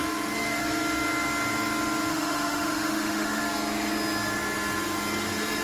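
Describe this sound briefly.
Spindle moulder of a Felder CF 731 combination woodworking machine running steadily unloaded: an even electric-motor hum with a constant whine.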